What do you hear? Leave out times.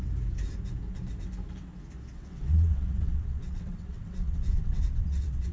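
Paintbrush strokes spreading contact cement along the edges of a plywood panel: a string of short scratchy brushing sounds over a low rumble.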